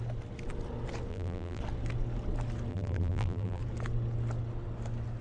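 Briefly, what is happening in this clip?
Single-engine Cessna Caravan turboprop flying past low.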